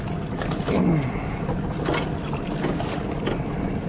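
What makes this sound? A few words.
fish splashing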